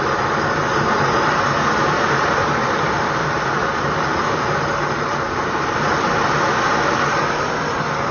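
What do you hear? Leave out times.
Homemade used-engine-oil burner stove running.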